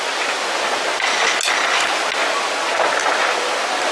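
A few faint, irregular small clicks of beads and a beading needle being handled while stitching, over near-silent room tone.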